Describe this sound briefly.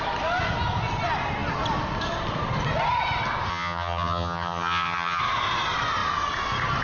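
Volleyball players' shoes squeaking on the sport-court floor during a rally, with a few sharp knocks of the ball, over a constant hubbub of voices in a large hall.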